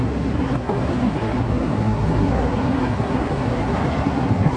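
Inside a 2009 NABI 40-foot suburban transit bus, its Cummins ISL9 diesel engine running steadily under road noise, with a constant low hum.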